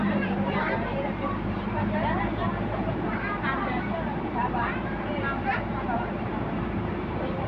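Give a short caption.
Steady engine hum and road rumble heard from inside a moving Isuzu tour bus, with people talking indistinctly over it throughout.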